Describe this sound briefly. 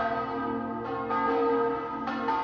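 Several church bells of a bell tower ringing together in a continuous peal.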